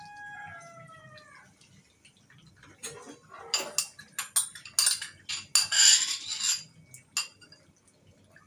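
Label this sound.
rooster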